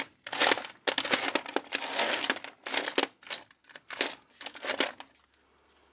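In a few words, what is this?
sockets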